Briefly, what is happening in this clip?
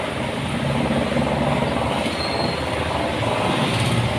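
Steady mechanical background hum, engine- or motor-like.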